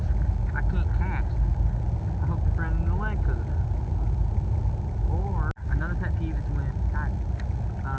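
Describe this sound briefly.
A young man talking over a steady low rumble.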